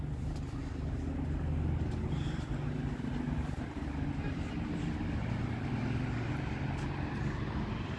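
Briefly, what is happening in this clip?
Outdoor ambience: a steady low rumble.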